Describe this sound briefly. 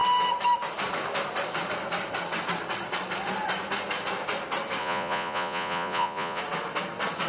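Darjeeling Himalayan Railway B-class narrow-gauge steam locomotive working a freight train, its exhaust chuffing in quick, even beats.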